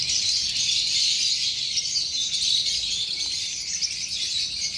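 Dense, continuous high chirping and chattering of many small cage birds, with no pauses.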